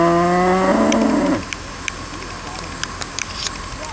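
A sheep bleating in one long call that cuts off about one and a half seconds in, followed by a few faint sharp clicks.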